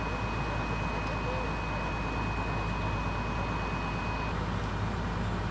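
Fire engine's diesel engine idling close by, a steady low rumble, with a thin high steady tone that stops about two-thirds of the way through.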